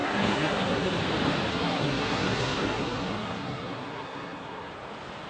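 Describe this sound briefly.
Rough sea surf breaking and washing up a shingle beach, swelling and easing as the waves come in, with wind buffeting the microphone.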